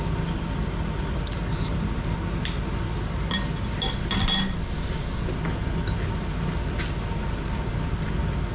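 Metal chopsticks clinking against ceramic bowls and dishes: a few light taps, then a cluster of sharper clinks about three and a half to four and a half seconds in, over a steady low background hum.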